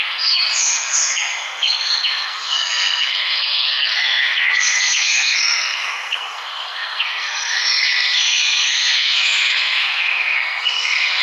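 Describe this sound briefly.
Several songbirds singing and calling over one another, with warbled phrases and quick trills, over steady background noise.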